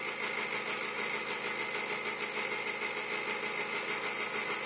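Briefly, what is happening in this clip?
Homemade 4-axis CNC machine cutting a spinning wooden blank into a sphere with a 6 mm two-flute end mill. The spindle runs with a steady whine at several fixed pitches over the continuous noise of the bit cutting wood, unbroken throughout.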